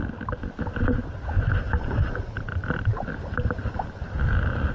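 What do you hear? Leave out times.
Water sloshing and splashing with scattered knocks and taps, over a low rumble.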